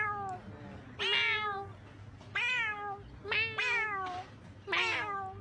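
Domestic cat meowing five times in a row, each meow a short cry that falls in pitch, about one every second or so.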